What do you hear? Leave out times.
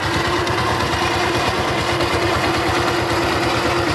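Single-cylinder diesel engine of a two-wheel power tiller running steadily under load as it drags a leveller across tilled soil, a fast even chugging whose pitch wavers slightly now and then.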